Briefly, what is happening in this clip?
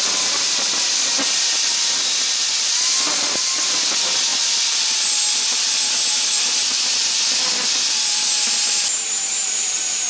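Electric drill with a twist bit boring through a flat steel bar held in a vise. The motor whine has a wavering pitch, in three runs separated by brief silences.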